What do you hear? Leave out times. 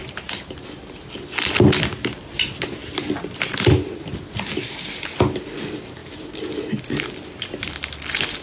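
Plastic wrapper of a Peppermint Crisp chocolate bar being crinkled and torn open by hand: irregular crackling with several sharp snaps.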